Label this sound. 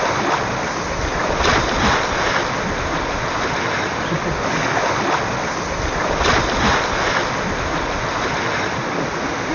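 river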